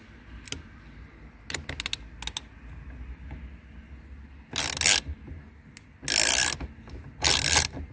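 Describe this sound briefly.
Ratchet wrench rasping in repeated back-and-forth strokes as it drives a spline bit to tighten the steering wheel bolt on the steering column. A few faint clicks come first.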